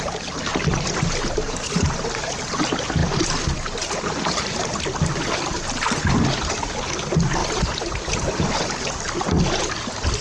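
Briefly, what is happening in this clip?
Kayak being paddled: paddle blades dipping and splashing and water lapping against the hull in an irregular run of short splashes and knocks, a few of them louder.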